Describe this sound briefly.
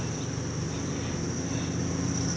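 Steady low engine and road rumble inside a car's cabin as it drives slowly along a street, with a steady high-pitched hiss over it.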